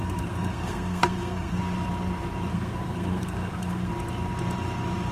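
Steady background hum with a faint high whine running through it, and one sharp click about a second in.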